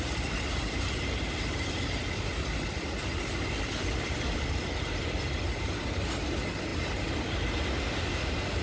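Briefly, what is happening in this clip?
A long freight train's wagons rolling past at a steady speed: a continuous low rumble of wheels on rail, with a faint steady high tone above it.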